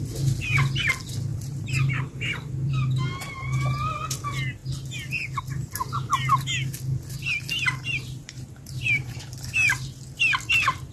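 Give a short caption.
Chickens clucking and giving short calls while pecking at a piece of orange held out by hand, with frequent sharp taps of beaks on the peel. A steady low hum runs underneath.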